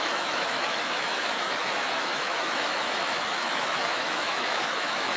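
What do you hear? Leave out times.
A fast white-water torrent rushing and churning, loud and steady throughout.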